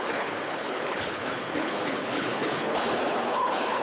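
Ice hockey play in an echoing rink: skates scraping the ice and a few sharp stick clacks, over indistinct voices.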